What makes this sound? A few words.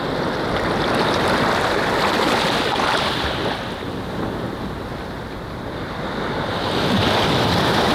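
ocean waves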